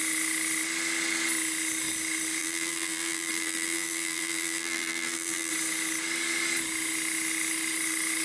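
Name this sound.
belt sharpener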